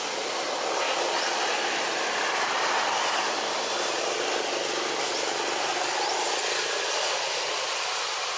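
Steady outdoor hiss with no clear pitch or rhythm, with a few faint, short, high chirps over it.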